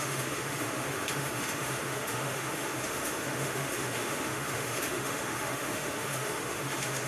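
Steady rain hiss, with a few faint sharp ticks scattered through it.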